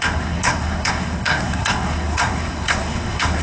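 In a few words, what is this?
metal strikes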